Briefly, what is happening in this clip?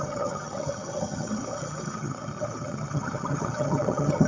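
Scuba diver breathing through a regulator underwater.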